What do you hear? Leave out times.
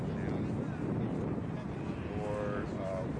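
Wind buffeting an outdoor microphone with a steady low rumble, under distant shouts from rugby players and spectators.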